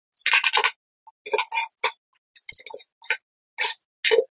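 Steel parts of a homemade bicycle-chain vise clinking and rattling against each other and the steel bench as the vise is handled and its sliding jaw is moved along the chain tracks: a series of short metallic clinks in quick groups.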